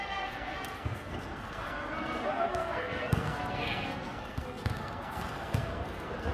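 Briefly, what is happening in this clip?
Volleyball game sounds in a large indoor sports hall: balls thudding and bouncing.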